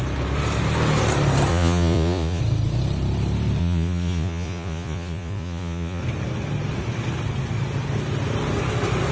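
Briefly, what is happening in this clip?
ATV (quad bike) engine running and revving up several times, its pitch rising with each burst of throttle.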